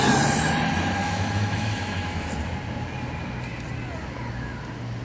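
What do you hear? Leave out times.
Traxxas X-Maxx electric RC monster truck running, its brushless motor whining and its Pro-Line MX43 tyres on tarmac and grass, with several loud surges as it accelerates.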